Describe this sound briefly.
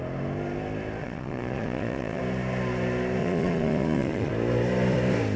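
ATV engine revving as it drives through deep mud, its pitch climbing and dropping several times and growing louder as it comes closer.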